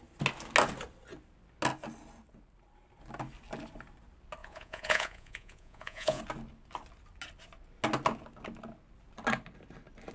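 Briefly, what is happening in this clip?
Light clicks and knocks of small plastic bathroom pieces (a soap dispenser, tumbler and tray) being handled and set down on a table, with some cardboard box rustling.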